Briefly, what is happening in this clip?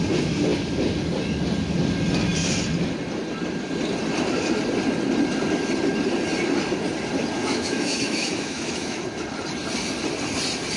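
BNSF freight cars (covered hoppers and boxcars) rolling past at close range: a steady rumble of steel wheels on rail, with wheels clacking over rail joints and a faint steady high-pitched squeal.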